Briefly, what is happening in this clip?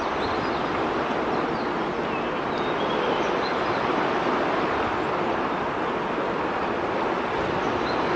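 Steady rushing outdoor background noise, with a few faint, short high chirps scattered through it.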